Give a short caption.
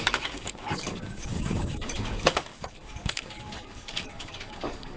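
A house shaking in a major earthquake: many sharp rattles and knocks from loose objects and the structure, over a steady low rumble.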